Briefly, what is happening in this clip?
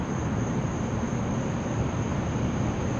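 Steady high-pitched insect chorus of crickets over a background hiss.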